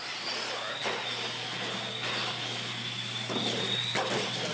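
Radio-controlled monster trucks racing a drag heat: a steady high whine from their motors and gears, with a few sharp knocks as the trucks hit the ramps and land.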